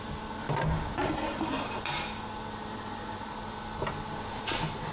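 Sheet steel clanking and knocking against a manual sheet metal brake as the panel is handled and repositioned in it for another bend. There are several sharp metallic knocks; the clearest come about two seconds in and near the end.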